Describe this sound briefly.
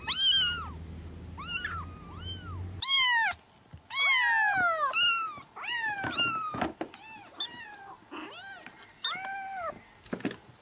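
Young kittens meowing over and over.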